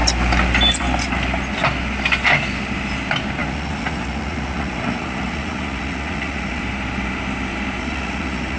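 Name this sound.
excavator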